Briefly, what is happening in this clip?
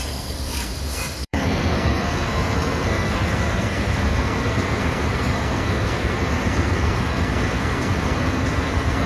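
Generator air starter motor test-run on the bench with compressed air: loud hissing with rapid clicking and short squealing chirps.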